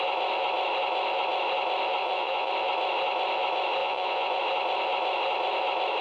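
Steady, thin hissing rumble of O-gauge model trains running on the layout, with no bass to it.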